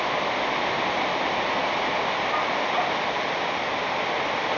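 A river in flash flood, its muddy floodwater rushing past in a steady, unbroken rush of water.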